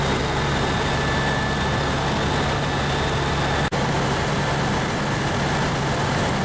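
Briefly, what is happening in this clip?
Tour helicopter in flight, heard from inside the cabin: the turbine engine and rotor give a loud, steady drone with a low hum and a constant high whine.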